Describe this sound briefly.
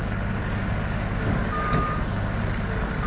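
Tracked Liebherr 32TTR tower crane creeping down a low-loader's ramp: a diesel engine runs steadily while a travel alarm gives short high beeps at intervals.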